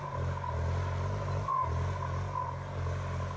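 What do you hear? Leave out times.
Kubota M7508 tractor's turbocharged diesel engine running steadily under load while pulling a disc plough, with a faint turbo whistle over the engine note.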